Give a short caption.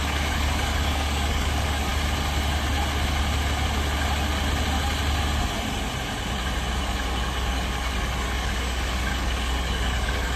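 Combine harvester's diesel engine running steadily with a deep low hum while its unloading auger pours grain out of the spout.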